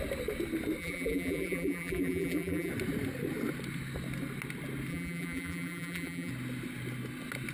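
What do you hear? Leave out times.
Underwater ambience heard through a camera's waterproof housing.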